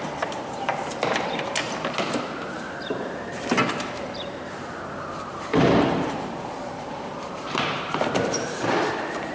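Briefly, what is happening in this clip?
Clicks and knocks of plastic trim being handled and pressed into place at the back of a BMW 320d's engine bay.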